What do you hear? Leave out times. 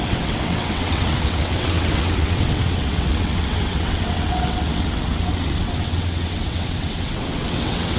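Steady street noise of cars passing on a wet road, with Toden Arakawa Line trams running along the track beside it. It is an even hiss and rumble throughout, with no horn, bell or single loud event standing out.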